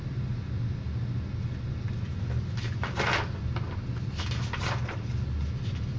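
A steady low room hum with three short rustling scrapes, about a second or two apart, from a sheet of paper being handled on a desk.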